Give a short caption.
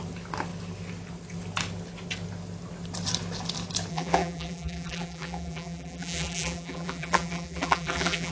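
A dog crunching dry kibble, taking the pieces from a metal bowl one at a time, in irregular sharp crunches. A faint steady low hum runs underneath.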